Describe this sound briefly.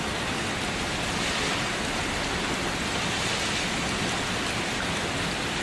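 Steady rain falling, an even hiss.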